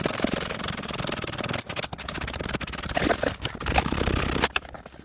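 Hand ratchet with a 10 mm socket clicking in short strokes as it backs out a top mounting bolt of a passenger airbag module, with scraping of metal and fabric. The clicking eases about three-quarters of the way through.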